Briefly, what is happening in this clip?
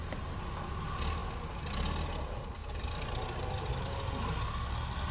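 Air-cooled flat-four engines of WWII Volkswagen Schwimmwagen and Kübelwagen running, a steady low rumble.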